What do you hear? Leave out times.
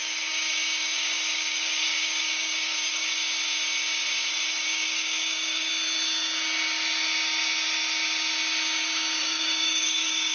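Homemade electric ducted fan, a brushless motor spinning two fan rotors inside a duct with stator vanes, running steadily at high speed: a loud, high-pitched whine over a rush of air.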